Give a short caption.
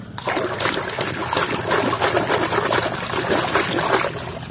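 Water splashing and sloshing as a muddy toy truck is swished and rubbed by hand in shallow water.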